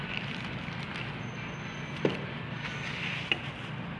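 Thin clear plastic bag crinkling as a phone screen assembly is slid out of it, with two light clicks about two and three and a half seconds in, over a steady background hum.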